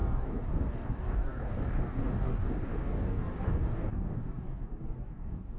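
Wind rushing over the microphone of a Yamaha R15 V3 motorcycle rider at speed, with the bike's engine and road noise under it. About four seconds in, the sound abruptly turns duller and lower.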